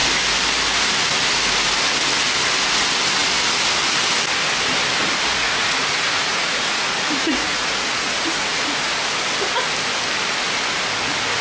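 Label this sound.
rain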